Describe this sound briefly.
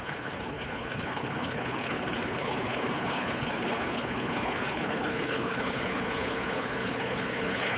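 Small piston engines of World War II liaison light planes running steadily as the planes fly past overhead, propellers turning.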